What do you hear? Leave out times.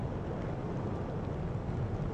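Steady wind rush on the microphone of a rider at road speed on a Yamaha FZ6N, with the bike's inline-four engine and tyre noise running underneath.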